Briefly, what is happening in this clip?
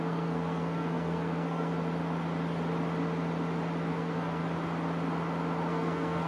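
Steady rumble of traffic and railway noise with a constant low hum.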